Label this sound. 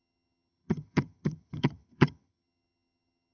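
keyboard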